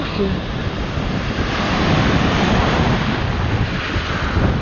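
Ocean surf washing up over a sandy beach, the wash swelling about two seconds in, with wind buffeting the microphone. A brief voice cry sounds right at the start.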